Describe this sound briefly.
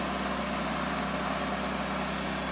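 Wood-Mizer LT40 portable band sawmill running steadily, with its Lathe-Mizer attachment turning the log.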